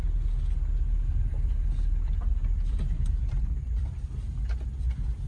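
A moving car heard from inside the cabin: a steady low engine and road rumble, with a few light knocks and rattles.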